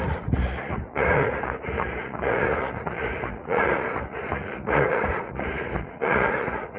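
A runner breathing hard and fast in a steady rhythm, about three breaths every two seconds.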